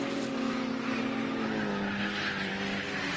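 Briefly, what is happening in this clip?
Toyota Supra drift cars sliding through corners, engines revving up and down in pitch over the constant screech of tyres spinning and skidding.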